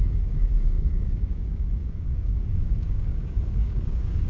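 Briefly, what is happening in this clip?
Low, steady rumble of dense, crawling motorbike and car traffic in a jam.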